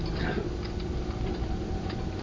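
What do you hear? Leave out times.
Moving passenger train heard from inside the carriage: a steady low rumble of wheels on the track, a faint steady hum, and scattered light clicks and rattles.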